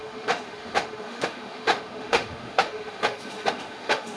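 Steady, even mechanical ticking, a sharp click about twice a second, over a faint steady hum.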